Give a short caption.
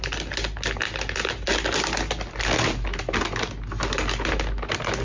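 Packaging being crinkled and torn open during unboxing.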